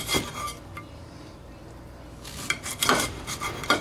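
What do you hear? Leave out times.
Kitchen knife slicing lemons on a plate, the blade scraping and clicking against the plate in four short runs of strokes.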